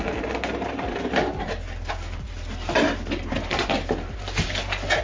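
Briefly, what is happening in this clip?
Packing tape on a cardboard box being slit with a blade, a continuous scratchy rasp.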